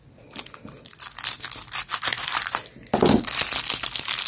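Thin plastic packaging crinkling and tearing as a sleeve of nail-extension forms is pulled open by hand. The rustling starts after a brief pause, with a short thump about three seconds in, then denser crinkling.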